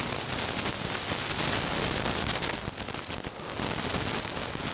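Rustling and crackling of dense leafy undergrowth as a small dog pushes through it after a rabbit and a pool-skimmer net is pushed into the plants, with a louder burst of rustling about two seconds in.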